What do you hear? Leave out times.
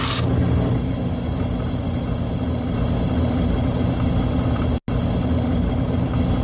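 Steady low background rumble with a constant hum.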